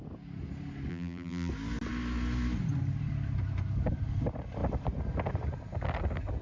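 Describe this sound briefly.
Polaris RZR 900S side-by-side's engine driving up, under a 1972 Honda N600 body.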